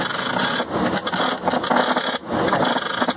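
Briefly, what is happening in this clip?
Tools and metal parts clicking, clanking and scraping as a truck's rear bumper and hitch are unbolted: a dense, irregular run of knocks and scrapes.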